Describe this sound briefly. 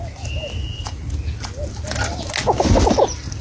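Scattered sharp taps and clicks of a southern yellow-billed hornbill's bill pecking seed from a feeder jar on a tree stump. Short high whistled bird notes come now and then.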